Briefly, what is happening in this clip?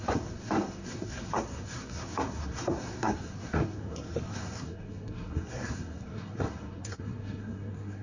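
Wooden spatula stirring and scraping a thick purple paste in a nonstick frying pan.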